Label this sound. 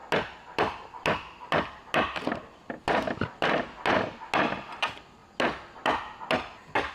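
wood strikes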